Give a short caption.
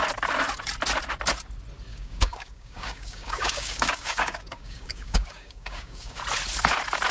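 Manual clamshell post-hole digger plunging into a water-filled hole in gravel and mud: splashing, sloshing and gritty scraping.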